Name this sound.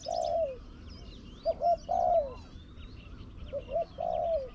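dove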